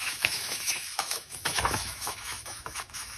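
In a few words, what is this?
paper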